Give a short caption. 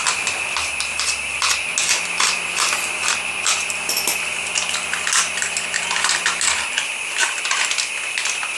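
Many sharp plastic clicks and taps as a small toy car is handled and its body shell unclipped from the chassis, over a steady, slightly wavering high-pitched tone from a house alarm sounding outside.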